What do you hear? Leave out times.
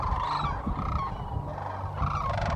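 A large flock of sandhill cranes calling all at once, many overlapping calls in a dense, continuous chorus.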